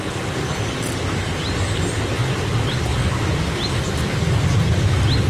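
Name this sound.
stream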